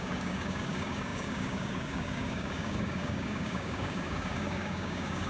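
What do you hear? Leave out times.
Kubota combine harvester's engine running steadily, a constant low drone under a dense wash of machine noise.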